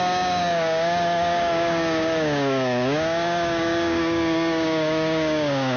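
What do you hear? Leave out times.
Husqvarna Rancher 455 two-stroke chainsaw cutting through a log at full throttle, its pitch sagging and recovering as the chain bites.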